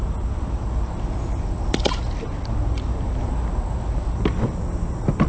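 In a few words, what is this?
slap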